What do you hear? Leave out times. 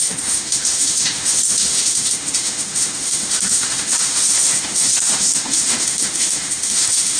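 Puppies at play: claws ticking and scrabbling on a hard cork floor as they wrestle and chase, with a few brief puppy vocal sounds.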